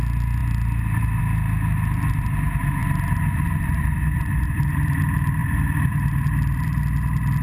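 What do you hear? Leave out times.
Motorcycle engine running steadily under way on a climbing road.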